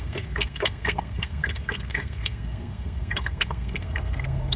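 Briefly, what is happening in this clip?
A cat chewing food: a faint run of many small, sharp, irregular crunches.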